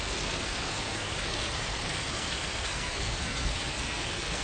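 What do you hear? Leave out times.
Steady rain falling, an even hiss of many drops with a low rumble underneath.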